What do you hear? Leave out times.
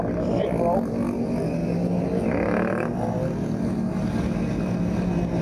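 Motorcycle engines of a large group ride, running steadily with revs rising and falling at times, heard from a rider's own bike.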